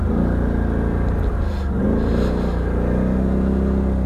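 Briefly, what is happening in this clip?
ATV engine running steadily under load while riding on snow.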